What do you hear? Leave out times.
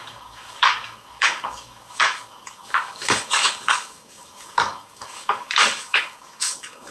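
Irregular soft taps, scuffs and rustles of a kitten pouncing on tatami mats and batting and grabbing a stuffed cloth mouse toy on a string.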